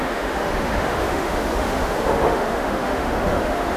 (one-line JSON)
{"title": "Court-St.-Étienne, Belgique - Wind !!", "date": "2015-01-15 07:10:00", "description": "A very powerful wind, getting around a huge auvent. The wind was so strong that it was hard to stay standing.", "latitude": "50.65", "longitude": "4.57", "altitude": "62", "timezone": "Europe/Brussels"}